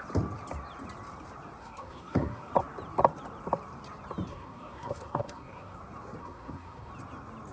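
A large flock of white chickens clucking: a steady din of many birds, with single clucks standing out now and then, the loudest about three seconds in.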